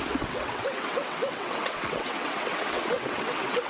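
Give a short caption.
River water splashing and running as a person swims through it. Runs of short, repeated pitched calls sound over the water throughout.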